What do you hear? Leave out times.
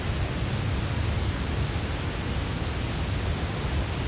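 Steady, even hiss with a low rumble underneath and nothing else happening: the room tone and microphone noise of a quiet room.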